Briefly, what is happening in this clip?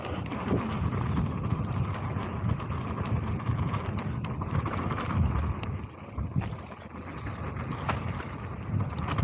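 Mountain bike descending a dry dirt singletrack: tyres rolling over dirt and roots, with the bike rattling and knocking over the bumps.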